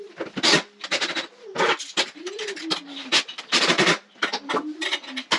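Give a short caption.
Clamps and tools knocking and scraping against wooden vanity cabinets in a run of short knocks and rustles, while the cabinets are clamped together. Under it a low tone rises and falls again and again.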